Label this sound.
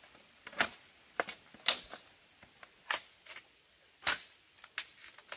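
knocking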